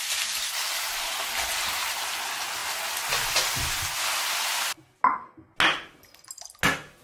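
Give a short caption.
A knife slicing deep-fried tofu on a wooden board: a quick run of taps and cuts.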